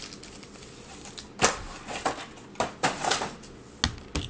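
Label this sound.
clicks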